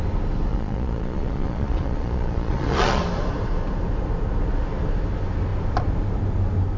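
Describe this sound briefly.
Car driving, heard from inside the cabin: a steady low engine and road rumble.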